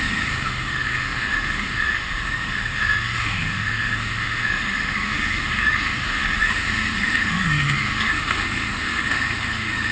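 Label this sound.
ATV engine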